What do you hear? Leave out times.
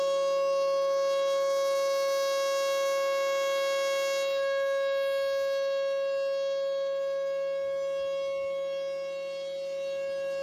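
Federal Signal Thunderbolt 1000 rotating civil defense siren ending its one-minute steady alert: it holds one steady tone.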